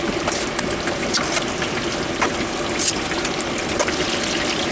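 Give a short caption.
Breaded shrimp deep-frying in a pot of hot oil: a steady sizzle with scattered sharp pops, over a faint steady hum.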